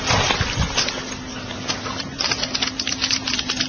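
Water splashing as a dog and a person wade out of a lake onto the bank, followed about halfway through by a quick, irregular run of light clicks and taps.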